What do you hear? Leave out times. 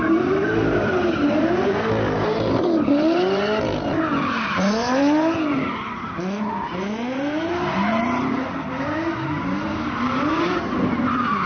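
A car doing donuts.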